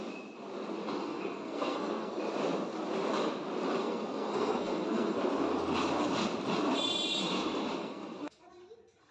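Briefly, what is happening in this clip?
Children playing on plastic ride-on swing cars.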